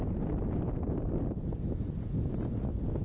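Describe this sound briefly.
Strong wind buffeting the microphone in gusts.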